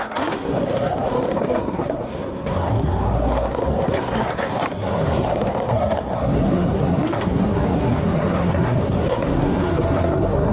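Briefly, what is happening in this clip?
Skateboard wheels rolling on rough concrete with a steady rumble, broken by sharp clacks of the board's tail popping and the board slapping down on landings, over several short runs.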